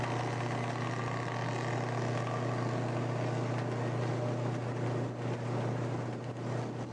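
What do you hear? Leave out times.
Steady drone of a ship's engine and deck machinery.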